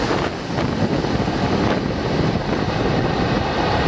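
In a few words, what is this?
airplane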